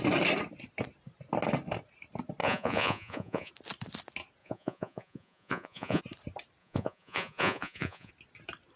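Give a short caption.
White dome cover of a ceiling light being fitted back onto the fixture by hand: irregular clicks, knocks and short scrapes as the cover is pushed and turned into place.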